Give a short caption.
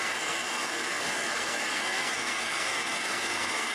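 Handheld electric hot-air dryer switched on and blowing steadily to dry a wet layer of paint, with small shifts in loudness as it goes.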